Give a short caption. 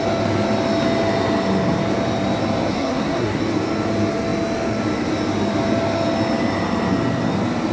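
Shark Navigator upright vacuum cleaner running steadily as its floor head is pushed over thick carpet, a continuous airflow rush with a steady motor whine on top, the loudness rising and falling slightly.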